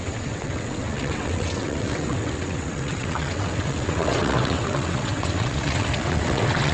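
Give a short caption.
Engines of a Jeep Wrangler JK and a Toyota 4Runner running at a slow crawl over a rutted, muddy gravel track.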